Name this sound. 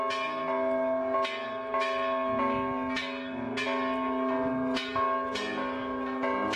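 church bell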